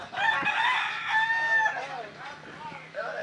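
A rooster crows once, a single long call lasting about a second and a half that begins about half a second in.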